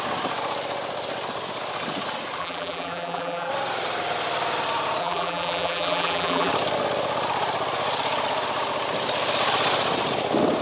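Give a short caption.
Motorcycle engine running at low speed as the bike circles tightly at full steering lock, its note rising and falling with the throttle.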